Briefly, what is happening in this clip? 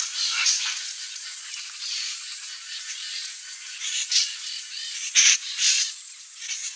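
A flock of peach-fronted parakeets giving many short, scratchy calls.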